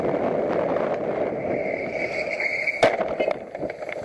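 Steady road and wind noise from a moving vehicle, with a high wavering squeal for about a second. A sharp crash impact follows about three seconds in, then rattling clatter and a second loud bang near the end.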